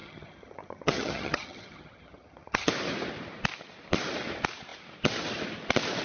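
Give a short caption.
Lesli Thunder Tales 36-shot salute cake firing.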